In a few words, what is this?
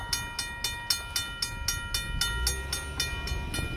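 crossing bell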